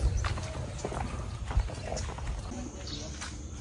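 Footsteps on a hard path, irregular sharp steps over a low rumble, then a quieter outdoor background after a little over two and a half seconds.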